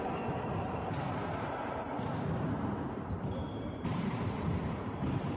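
Volleyball rally in an echoing sports hall: the ball is struck several times with sharp smacks, and shoes squeak briefly on the wooden court floor over a steady din of the hall.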